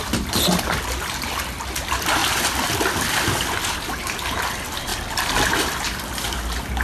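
Water splashing and trickling in a shallow inflatable pool as children move about in it, with small irregular splashes.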